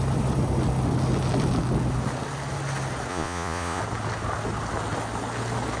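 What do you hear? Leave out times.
Toyota Tacoma driving slowly over packed snow on aired-down all-terrain tires: a steady low engine hum under the rough rolling noise of the tires in the snow, with wind buffeting the microphone.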